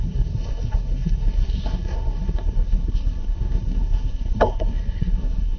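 Steady low hum of room noise, with a few faint short clicks and one brief faint sound about three-quarters of the way through.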